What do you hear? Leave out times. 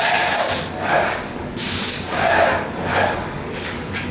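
Airless paint sprayer's gun hissing as paint is sprayed onto a popcorn ceiling.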